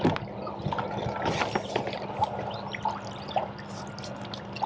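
Irregular splashing and dripping water as a hooked common carp thrashes at the surface close to the bank while it is brought to the landing net.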